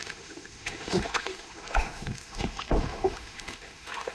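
Plastic kayak hull being knocked and water slapping against it as the boat moves, a few scattered knocks and light splashes with the loudest about three seconds in.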